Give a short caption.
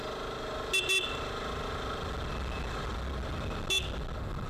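Motorcycle riding along a road, heard from a camera mounted on the bike: a steady low rumble of engine and wind.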